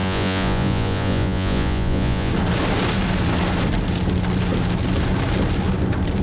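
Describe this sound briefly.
Heavy rain pelting a moving car's roof and windshield, heard from inside the cabin over the car's steady low drone.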